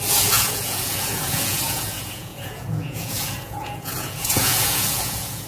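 Fine granulated sugar poured from a measuring cup into warm milk in a steel pot: a soft, hissing pour in three runs with short breaks between.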